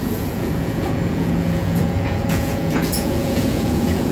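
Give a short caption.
Steady hum inside a passenger train carriage.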